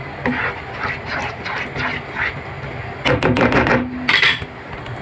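A cooking utensil stirring thick, creamy sauce in a pan, scraping and tapping against the pan, with a quick run of sharp clicks a little past halfway.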